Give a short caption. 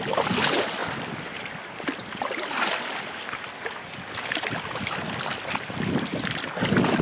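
Double-bladed paddle strokes from an inflatable canoe: the blades dip and splash on alternate sides.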